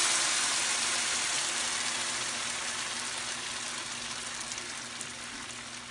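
Blended tomato sauce poured from a blender jar into a hot, oiled frying pan, sizzling loudly as it hits the pan. The sizzle fades steadily as the pan fills and cools.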